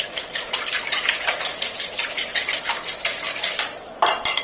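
Wire whisk beating egg and milk in a glass mixing bowl: a fast, even clicking of the wires against the glass, about eight strokes a second, then two louder clinks a little past four seconds.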